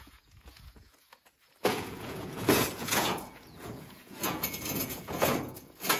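Steel scaffold clamps clanking and rattling in a plastic tub as it is heaved onto steel pipes in a truck bed: faint knocks at first, then a loud, irregular run of metal clatters from about one and a half seconds in.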